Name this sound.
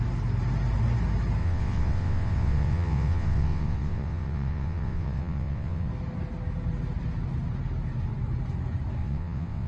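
bus engine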